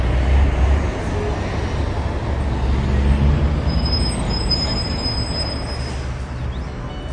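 Wind buffeting the microphone outdoors: an uneven low rumble that rises and falls in gusts.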